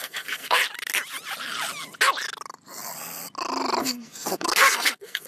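Small long-haired dog growling and grumbling in irregular bursts while being hugged and kissed, a sign of its annoyance at the handling.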